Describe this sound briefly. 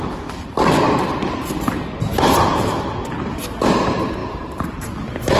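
Tennis rally.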